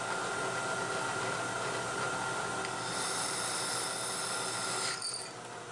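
Vertical milling machine's spindle running with a steady whine. About three seconds in, a small drill in the chuck cuts into the metal plate for about two seconds with a high hiss, spotting a hole on the bolt circle. The running sound drops a little near the end.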